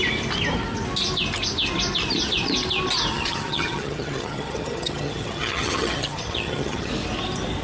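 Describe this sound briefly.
Small birds chirping: scattered short calls.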